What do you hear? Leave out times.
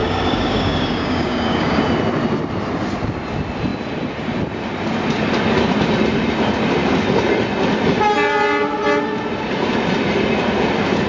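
Passenger train's coaches rolling steadily past with the clickety-clack of wheels on the rails, behind an EMD WDP4D diesel locomotive.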